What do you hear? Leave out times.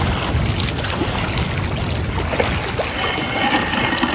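Spinning reel being cranked while a hooked lake trout is played in, with faint whirring streaks from the reel coming and going, over a steady rumble of wind on the microphone.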